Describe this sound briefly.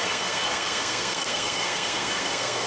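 Steady machinery noise: an even rushing of air over a low hum, with a few faint ticks and brief high tones.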